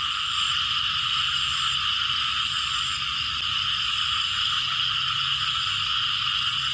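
Dense, steady night chorus of frogs and insects calling without a break, with a faint high chirp repeating about once a second.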